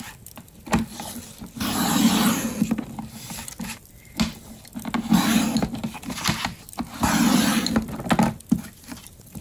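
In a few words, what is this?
paper trimmer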